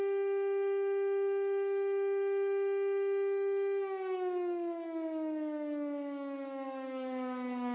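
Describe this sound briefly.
Federal Signal STL-10A outdoor warning siren sounding a short alert: a steady, loud tone.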